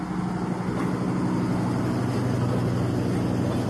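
Intercity express passenger coaches rolling past on the rails as the train pulls out of the station: a steady rumble of wheels on track over a low, even hum, growing a little louder around the middle.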